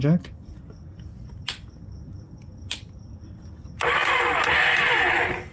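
Two sharp clicks, then a 12-volt electric trailer tongue jack's motor runs for under two seconds and stops, powered through the newly fitted 24 V-to-12 V DC converter.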